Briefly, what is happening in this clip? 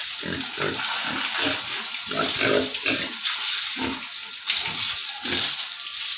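Garden hose spraying water onto a wet concrete pig-pen floor and onto pigs, a steady hiss with splashing, while the pigs grunt over and over in short bursts.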